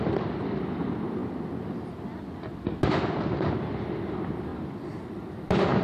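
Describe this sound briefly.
Aerial fireworks shells bursting.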